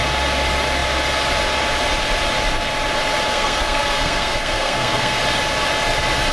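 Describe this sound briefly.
Diesel-fired foundry furnace burner and blower running steadily: an even roar with a thin, constant whine through it.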